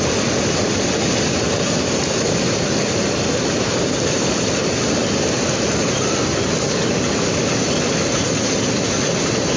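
Pot of fish and bok choy soup at a rolling boil, with a steady, low bubbling rumble.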